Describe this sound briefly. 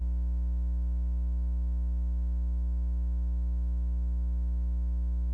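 Loud, steady electrical mains hum in the audio feed, a low hum with a buzzy stack of overtones.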